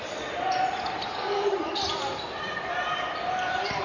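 A basketball being dribbled on a hardwood gym floor, among unclear voices from players and spectators, echoing in a large gymnasium.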